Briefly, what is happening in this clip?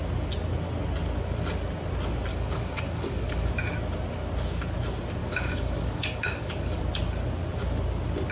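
Metal spoon clinking and scraping against a ceramic plate in scattered light taps while eating.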